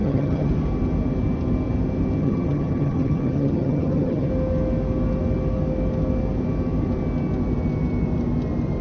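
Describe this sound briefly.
Airbus A320 jet engines and cabin noise: a steady rumble with a constant hum.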